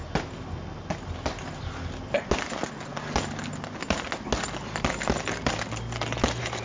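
Gloved punches landing on a hanging heavy bag: a quick, irregular run of sharp thuds, about two a second and coming faster after the first couple of seconds, with the bag's hanging chain jingling.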